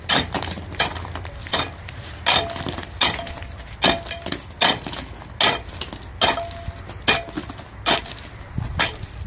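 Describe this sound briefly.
Pickaxe being swung into wet, stony ground.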